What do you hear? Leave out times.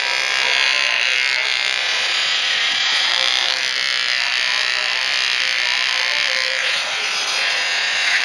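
Oster cordless pet trimmer running with a steady buzz as it clips the fur around a dog's paw pads.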